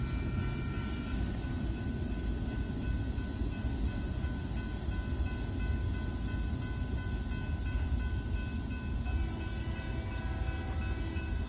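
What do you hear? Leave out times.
Covered hopper cars of a Union Pacific manifest freight train rolling past on the rails with a steady low rumble and high wheel squeal.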